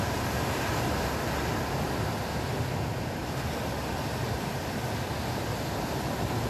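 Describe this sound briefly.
Atlantic surf breaking and washing up the beach, a steady rushing noise with a low rumble, mixed with wind buffeting the microphone.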